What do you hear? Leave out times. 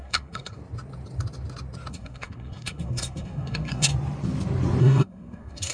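Metal clinks and taps of a spanner, bolts and motorcycle frame parts being handled and fitted.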